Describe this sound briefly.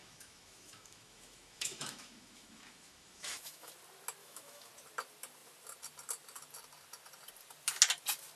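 Irregular light metallic clicks and ticks of hand tools and small steel parts being worked by hand.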